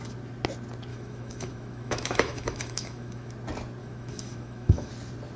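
Glossy chromium trading cards being handled by hand, with light clicks and slides as the cards are moved and set down on a pile. There is a cluster of ticks near the middle and a soft thump about four and a half seconds in.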